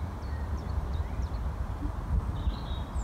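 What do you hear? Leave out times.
Small birds chirping, faint and scattered, over a low rumble with irregular soft thuds.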